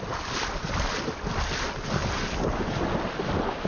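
People wading fast through shallow marsh water, sloshing and splashing with each stride about twice a second, with wind buffeting the microphone.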